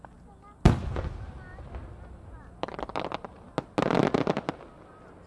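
An 8-gou (about 24 cm) aerial firework shell bursts with one sharp, loud bang about half a second in, echoing away. It is followed by two bouts of rapid crackling, near the middle and shortly after.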